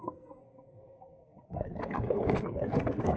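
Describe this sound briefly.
Scuba diver's exhaled air bubbling out of the regulator underwater.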